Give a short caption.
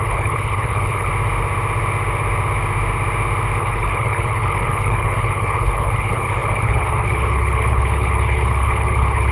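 Rockwell Commander 114's six-cylinder Lycoming engine and propeller droning steadily, heard inside the cabin on final approach.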